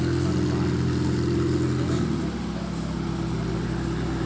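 A car engine idling with a steady note that shifts to a slightly lower, quieter note about two seconds in.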